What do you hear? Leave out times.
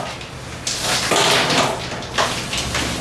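Gift ribbon rustling as it is unrolled and handled, with a few light clicks and knocks.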